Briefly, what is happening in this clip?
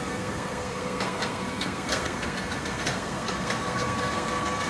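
Horizontal hydraulic baler running with a steady mechanical hum.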